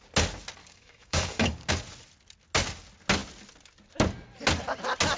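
Repeated hard blows on a wrecked car: about ten strikes in quick, uneven succession, with glass breaking.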